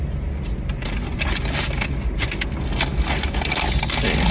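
Foil burrito wrapper crinkling and a small plastic salsa cup being handled: many light crackles and clicks over a steady low hum.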